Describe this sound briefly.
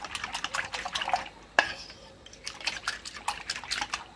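A metal spoon whisking egg yolks, half-and-half and shredded parmesan in a plastic measuring cup: rapid clicking and scraping against the cup's sides.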